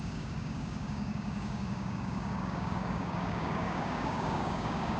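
Diesel locomotives idling, among them a BNSF GE ES44AC with a 12-cylinder GEVO engine: a steady low, rumbling engine drone, with a rushing noise building slowly in the second half.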